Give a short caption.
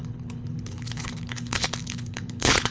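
Foil trading-card pack wrappers crinkling and tearing as packs are opened by hand, in irregular bursts, over a steady low hum.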